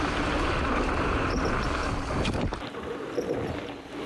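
Wind buffeting the microphone over a low rolling rumble, as from a mountain bike riding along a dirt trail; it starts abruptly and dies down after about three seconds, with a few short knocks toward the end.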